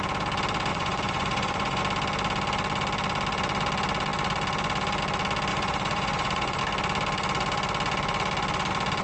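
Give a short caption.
Film projector running: a steady mechanical whir with a fast, even rattle that does not change.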